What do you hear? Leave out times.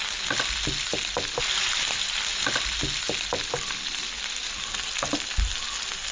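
Masala-coated green mussels shallow-frying in coconut oil in a pan, sizzling steadily, with the clicks and scrapes of a spatula stirring and turning them.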